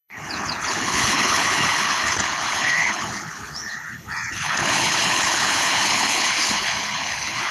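Steady wash of small waves on a sandy beach, with wind noise on the microphone, starting abruptly. A few short bird calls come through near the start and the end.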